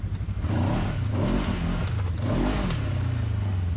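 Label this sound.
UTV engine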